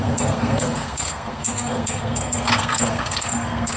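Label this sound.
metal clicking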